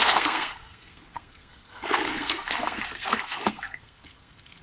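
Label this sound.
splashing water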